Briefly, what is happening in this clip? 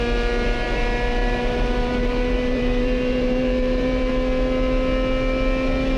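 Honda B18 four-cylinder race engine of an EG Civic, heard from inside the cabin under full throttle.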